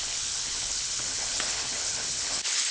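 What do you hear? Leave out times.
Airbrush hissing steadily as it sprays paint onto a small toy part.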